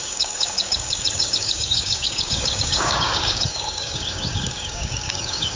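A small songbird singing: a fast run of short, high, identical notes, about five a second, that turns into more varied twittering about three and a half seconds in, over a steady thin high-pitched whine and a faint low rumble.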